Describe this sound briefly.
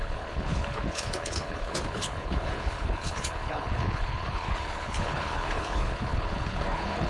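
A boat engine runs steadily, with a low rumble of wind and water under it and scattered sharp clicks.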